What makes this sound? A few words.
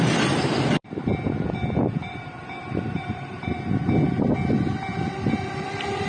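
level crossing bell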